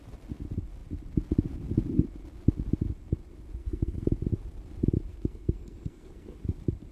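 Muffled low thuds and rumbling from a camera filming underwater, with irregular knocks and water movement against its housing.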